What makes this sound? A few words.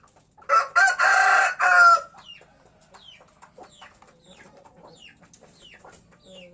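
rooster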